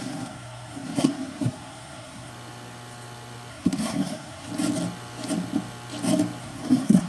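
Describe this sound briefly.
Utility knife blade scraping along the edge of a metal wheel rim, shaving off excess rubber left from vulcanizing the tyre. It goes in quick repeated strokes with sharp clicks, broken by a few short pauses.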